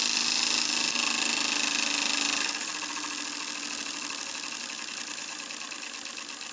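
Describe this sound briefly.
TVR1A model twin-cylinder reversing marine steam engine running fast, a steady mechanical clatter with hiss.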